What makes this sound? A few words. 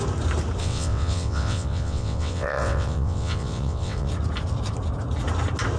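drain plug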